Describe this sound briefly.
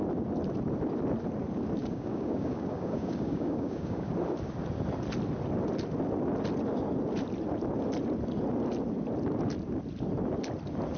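Wind buffeting the microphone in a loud, steady rumble.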